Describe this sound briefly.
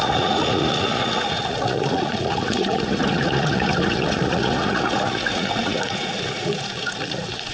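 Scuba regulator bubbles recorded underwater.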